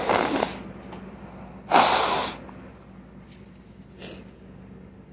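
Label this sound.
sneeze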